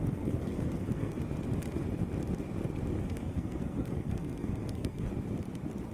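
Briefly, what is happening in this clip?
Wind and heavy rain on the camera of a motorcycle riding at highway speed: a steady low rush of wind and wet-road tyre spray.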